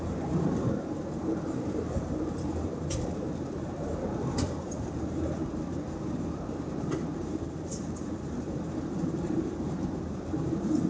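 Steady low rumble of a Ryanair Boeing 737's jet engines and airflow heard inside the passenger cabin in flight, with a few faint ticks.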